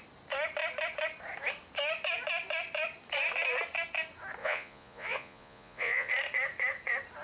綠屋民宿, 桃米里 Taiwan - Frogs chirping and Cicadas cry
Frogs chirping, Cicadas cry, Ecological pool
Zoom H2n MS+XY
Puli Township, Nantou County, Taiwan, August 2015